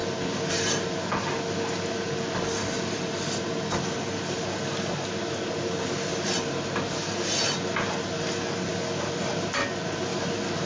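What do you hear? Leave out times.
Wooden spatula stirring and scraping a thick sour-cream and flour sauce, thinned with broth, around a frying pan. There are a few sharp knocks of the spatula against the pan.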